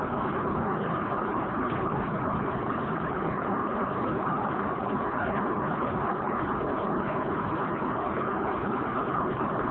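Engine of a DAF DB250LF double-decker bus running steadily with no change in pitch, heard from inside the lower saloon.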